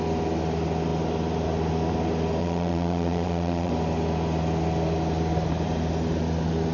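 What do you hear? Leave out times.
Cessna F152's four-cylinder Lycoming engine and propeller droning steadily in flight, heard from inside the small cabin.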